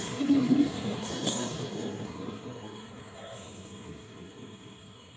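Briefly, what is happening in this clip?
Electric commuter train's last cars rolling past on the rails.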